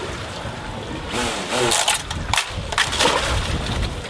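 A quadcopter drone crashing just after launch: a few sharp knocks and clatters about two to three seconds in, amid rushing noise and a brief voice.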